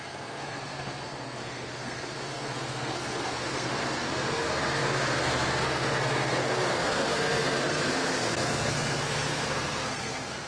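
Amtrak Surfliner passenger train departing: the cars roll past with a steady rumble, and the F59PHI diesel locomotive's engine hum swells to its loudest about halfway through as it passes, then fades near the end.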